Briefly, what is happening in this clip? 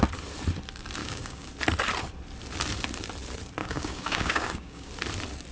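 Gloved hands squeezing and crushing handfuls of dyed gym chalk powder in a plastic tub: a continuous soft crunching and crumbling.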